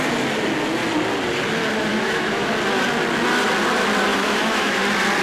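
Midget race car engines running at racing speed on a dirt oval, several cars at once, their pitches wavering up and down as they go through the turns.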